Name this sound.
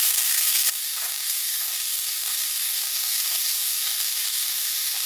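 frying food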